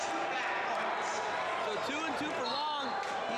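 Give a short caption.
Spectators and coaches shouting and yelling, many voices overlapping.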